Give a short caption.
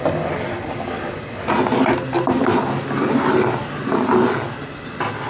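Wooden spatula stirring and scraping soup in a cast-iron pot.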